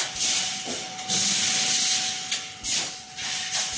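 CNC wire mesh welding machine running: a steady whine under repeated short clunks, with a loud hissing burst lasting most of a second about one and a half seconds in.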